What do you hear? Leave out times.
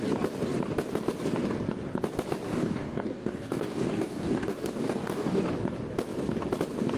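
Fireworks display: a dense, unbroken barrage of sharp bangs and crackling from many bursts going off in quick succession.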